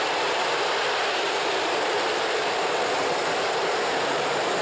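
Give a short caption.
Intercity passenger train hauled by an EP07 electric locomotive passing close at speed.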